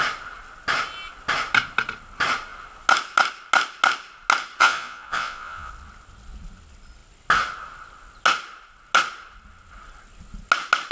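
Handgun shots fired in a rapid course of fire, mostly in quick pairs (double taps), with short gaps as the shooter moves between targets, and a closing burst of three shots near the end.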